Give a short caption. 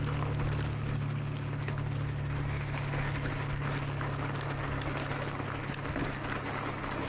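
Mountain bike rolling over a loose gravel track: tyres crunching on stones and small rattles and clicks from the bike.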